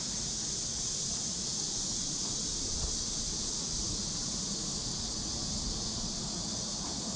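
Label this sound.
cicada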